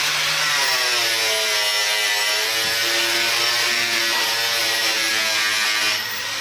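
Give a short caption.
Electric angle grinder polishing stainless steel: a loud, steady motor whine with the hiss of the disc on the metal. Its pitch dips and climbs back several times as the disc is pressed onto and eased off the railing.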